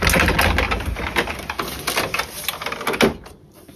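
A sliding door rumbling and rattling along its track for about three seconds, then a sharp click near the end.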